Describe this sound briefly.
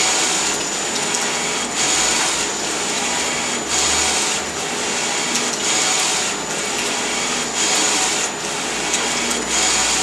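Flatbed direct-to-garment T-shirt printer running.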